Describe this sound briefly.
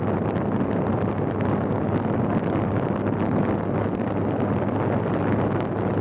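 Electric fan running close to the microphone: a steady, loud rush of blown air buffeting the mic, with a low motor hum underneath, that sounds like an airplane.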